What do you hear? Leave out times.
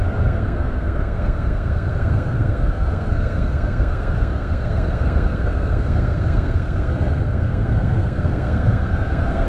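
Motorcycle cruising at a steady speed of about 65 km/h, its engine running evenly under a dense rumble of wind buffeting the helmet-level camera microphone, with a faint steady whine above.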